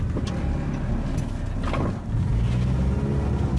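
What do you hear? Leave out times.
Car driving on a concrete road, heard from inside the cabin: a steady low rumble of engine and tyres, with a couple of sharp knocks.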